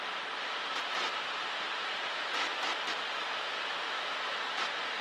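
Steady cabin noise of a single-engine Cessna in level cruise flight: engine and propeller drone mixed with wind rush, with a faint steady low hum.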